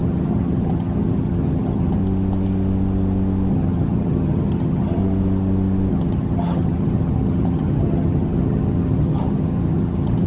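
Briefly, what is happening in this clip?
Sparse computer keyboard typing and mouse clicks, faint and irregular, over a steady low electrical hum.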